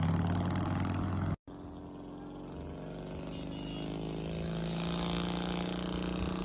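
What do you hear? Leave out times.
Harley-Davidson V-twin motorcycle engines running in a run of short clips.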